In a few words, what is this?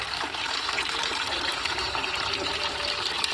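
pouring water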